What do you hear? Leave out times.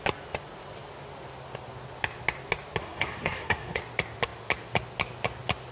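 Back of a hatchet tapping the spine of a knife to drive the blade through wood while shaping a wooden splitting wedge.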